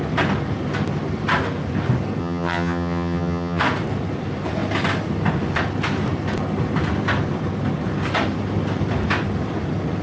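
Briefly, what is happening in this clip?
Indesit IDC8T3 condenser tumble dryer running: a steady motor and drum hum.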